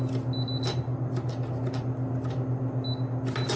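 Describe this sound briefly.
Steady low hum with scattered, irregular sharp clicks and taps as a ballpoint pen writes on a paper form on a hard counter.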